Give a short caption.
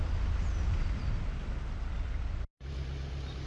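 Narrowboat's engine running steadily, a low rumble with a constant pitch.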